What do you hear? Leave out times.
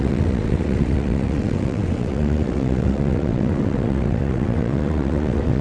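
Wind buffeting the microphone on the open deck of a ship at sea: a steady low rumble with no break.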